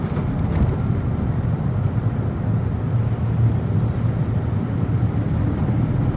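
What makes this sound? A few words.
bus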